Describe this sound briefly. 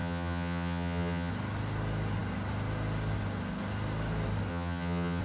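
Machine running steadily.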